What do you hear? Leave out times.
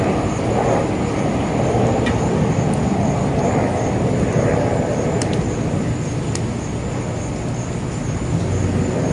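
Steady low outdoor rumble, with a few faint sharp ticks scattered through it.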